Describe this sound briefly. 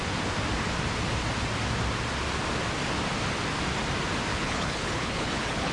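River water rushing, a loud, steady, even hiss.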